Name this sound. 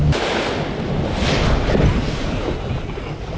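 boat engine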